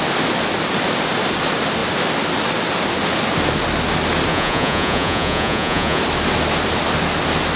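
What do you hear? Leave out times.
Steady rushing of falling water, a waterfall's constant roar.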